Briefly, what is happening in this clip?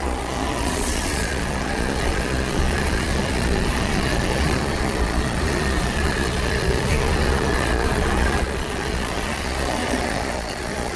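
Container freight train passing at speed.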